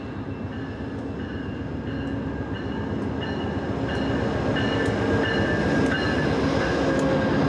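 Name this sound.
passenger train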